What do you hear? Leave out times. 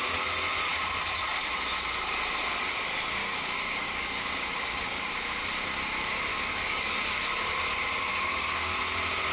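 Racing go-kart engine revving up and down again and again through the corners of the lap, the pitch rising on the straights and dropping into the turns.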